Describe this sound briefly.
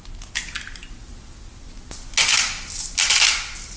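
Kitchen cooking sounds: dishes and utensils clinking, tapping and knocking, with some water sounds.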